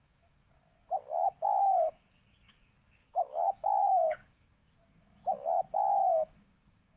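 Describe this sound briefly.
Spotted dove cooing.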